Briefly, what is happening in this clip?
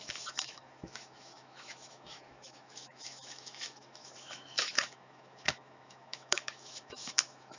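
Trading cards being flipped through by hand: faint, irregular slides and flicks of card against card, a dozen or so quick strokes.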